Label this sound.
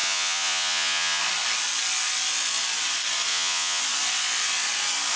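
sheep shears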